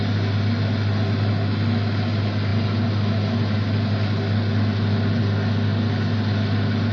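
Beko 6 kg front-loading washing machine running with a steady hum as its drum turns at the start of the spin cycle.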